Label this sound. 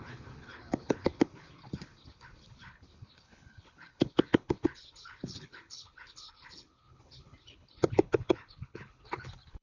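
tapping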